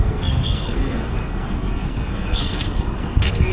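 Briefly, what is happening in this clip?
Small birds chirping in short calls, several times, over a low steady rumble.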